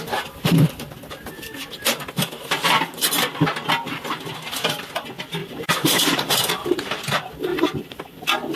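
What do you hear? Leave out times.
Light clicks, knocks and rattles of a screwdriver and a wire fan guard as an old pedestal fan is taken apart: the spinner unscrewed, the guard unclipped and the blade lifted off.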